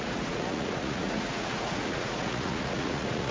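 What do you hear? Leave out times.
Loud, steady, harsh noise filling the whole range.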